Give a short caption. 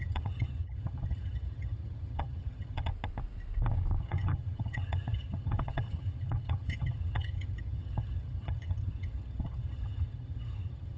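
Wind rumble and handling noise on a body-worn action camera as a climber moves along a granite ridge, with many scattered clicks, knocks and scuffs from boots and gear on the rock.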